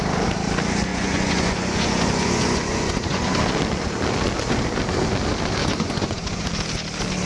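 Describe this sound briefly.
Rental go-kart running hard around a track, heard from onboard: its drive note rises and falls repeatedly as the kart accelerates and slows, over a steady hum and a haze of running noise.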